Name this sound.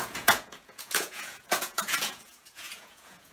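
glass debris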